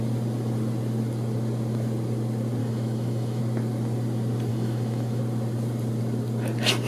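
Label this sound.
hum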